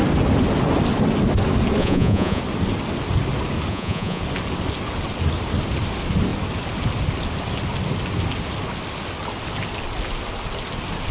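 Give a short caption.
Steady rain hiss with rolling thunder.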